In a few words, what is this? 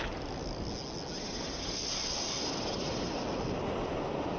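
surf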